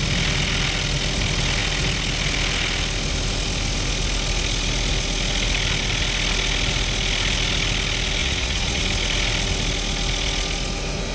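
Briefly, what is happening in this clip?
Helicopter in flight with its doors off: steady turbine and rotor noise mixed with wind rushing through the open cabin.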